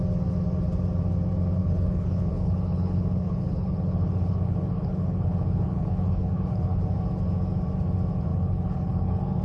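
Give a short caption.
Inside the passenger cabin of a 2010 New Flyer DE40LFA diesel-electric hybrid bus (Cummins ISL diesel, Allison EP40 hybrid drive) at road speed: a steady, loud low drone of engine and road noise.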